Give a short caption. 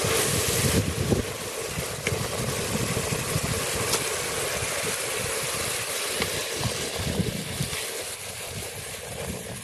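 Wood fire burning under a pot of frying zucchini, with gusty wind rumbling on the microphone.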